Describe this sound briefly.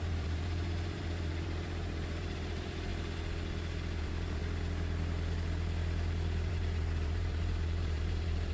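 Water spraying from a rotating irrigation boom, an even hiss, over a loud steady low drone with a few steady hum tones, mixed with wind noise.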